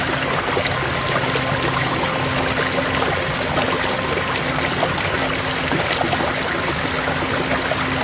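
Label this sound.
rushing noise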